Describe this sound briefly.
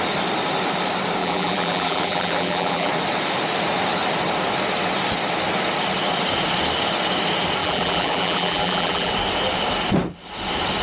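GWR 5101-class large prairie 2-6-2 tank locomotive 4144 heard from the carriage behind it.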